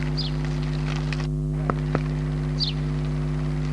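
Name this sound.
bird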